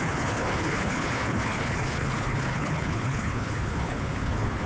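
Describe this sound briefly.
Surf washing up the beach, with wind on the microphone: a steady rushing that slowly swells and eases.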